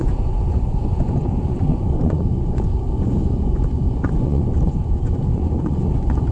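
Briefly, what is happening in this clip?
Wind buffeting the camera microphone, a loud, steady low rumble.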